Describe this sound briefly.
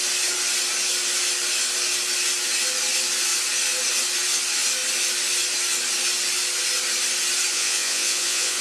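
iRoaster 600 drum coffee roaster running steadily: a constant hiss with a low motor hum, and green coffee beans tumbling in the rotating drum. The beans are still green, so this is the early drying stage of the roast, before first crack.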